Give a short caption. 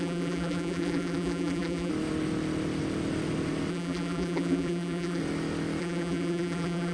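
Kawasaki Ninja 250R's parallel-twin engine running at a steady cruise with wind rushing past the helmet.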